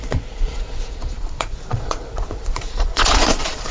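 Hands handling a boxed pack of trading cards in its clear plastic wrap: scattered light clicks and taps, then a short burst of plastic crinkling a little past three seconds in, the loudest sound.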